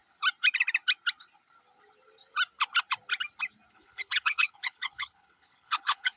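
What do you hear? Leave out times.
Bulbul nestlings begging at the nest.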